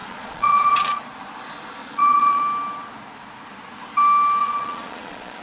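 Maserati Ghibli's dashboard warning chime sounding three times, about two seconds apart: each a single clear tone that starts sharply and fades within a second. The instrument cluster shows a door open.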